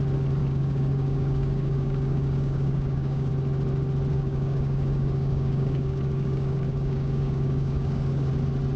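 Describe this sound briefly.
Robinson R44 Raven II helicopter heard from inside the cabin as it lifts off and climbs away: a steady, loud drone of its six-cylinder Lycoming engine and main rotor.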